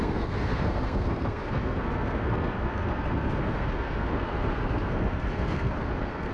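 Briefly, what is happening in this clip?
Steady wind rush over the microphone mixed with road and traffic noise, as heard riding an electric motorcycle, with no engine sound standing out.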